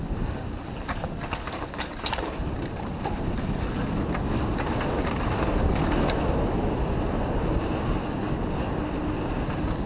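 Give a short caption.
Wind rushing over the microphone of a mountain bike's on-board camera.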